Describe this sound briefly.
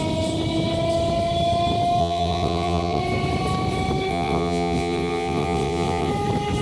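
Electric multiple unit (EMU) train's traction motors whining, heard from the leading coach: a stack of tones rising slowly and steadily in pitch as the train gathers speed. Under it runs a steady rumble of wheels on the track.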